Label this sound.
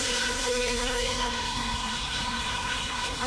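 RC boat motor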